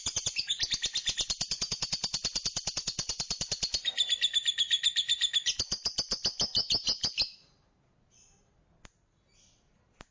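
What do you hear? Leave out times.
Lovebird giving scattered sharp, high chirps.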